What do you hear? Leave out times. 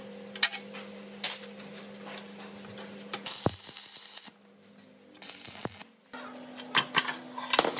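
Workshop sounds: sharp metal clinks and knocks over a steady machine hum.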